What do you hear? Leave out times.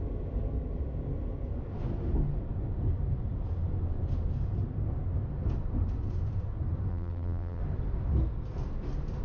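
EuroCity passenger train running along the line: a steady low rumble.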